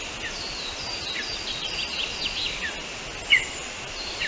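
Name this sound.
songbird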